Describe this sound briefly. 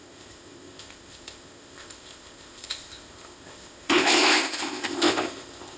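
Intermittent metallic clanks and clatter of transmission parts and hand tools being handled.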